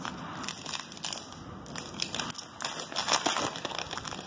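Foil wrapper of a trading-card pack being torn open and crinkled by hand: a run of irregular crackles.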